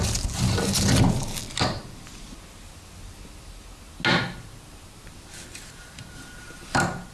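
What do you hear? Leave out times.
Spiral-flute tap turned by hand into an oiled steel bushing held in a vise, cutting threads.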